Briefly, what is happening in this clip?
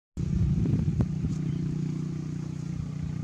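A motor's steady low hum.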